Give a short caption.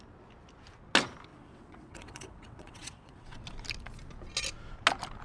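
Steel bar clamps being unscrewed and lifted off a glued wooden beam: scattered metallic clicks and clanks.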